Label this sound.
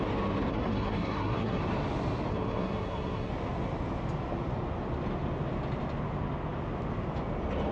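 heavy traffic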